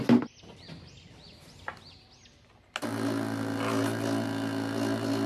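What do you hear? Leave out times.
Small benchtop electric saw with a thin vertical blade running and cutting through a block of hardwood, a steady motor whine with the hiss of the blade in the wood.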